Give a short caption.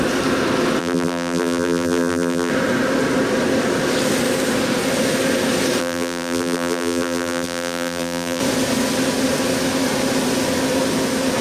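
Oysters frying on a flat iron griddle, a steady sizzle, under a constant mechanical hum.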